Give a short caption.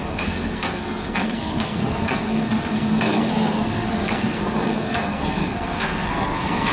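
Outdoor morning ambience.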